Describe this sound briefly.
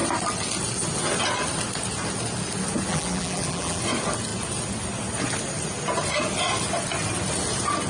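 Oil sizzling steadily on a tawa after shallow-frying potato tikkis, with a few scattered scrapes and clicks of a metal spatula against the pan as the tikkis are lifted off.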